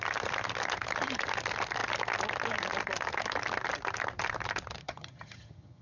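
Audience applauding with many hands clapping, dying away about four and a half seconds in.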